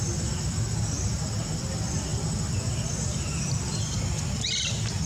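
Steady, high-pitched insect chorus over a low rumble. Near the end comes a short chirp, then a sharp squeal that falls quickly in pitch.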